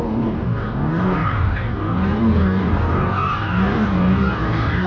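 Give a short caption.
Mercedes-Benz engine revving up and down over and over while its tyres squeal in a drift, heard from inside the car.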